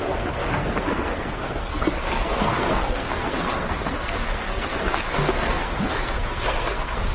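Steady wash of sea water and wind at the shoreline, an even noise with no distinct events.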